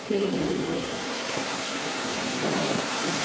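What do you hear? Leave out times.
Steady jet airliner noise on an airport apron.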